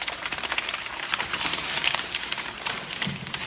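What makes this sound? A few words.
plastic sheeting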